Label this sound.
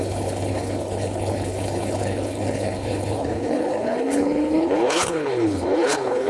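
car engine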